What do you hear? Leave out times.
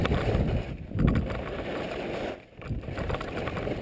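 Wind buffeting a GoPro action camera's microphone while skiing downhill, mixed with the skis scraping over snow.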